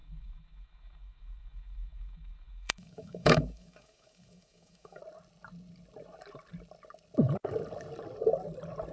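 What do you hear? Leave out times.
Underwater low rumbling water noise.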